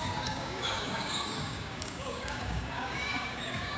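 A basketball bouncing on a hardwood gym floor, with short high-pitched sneaker squeaks as players run, echoing in a large hall.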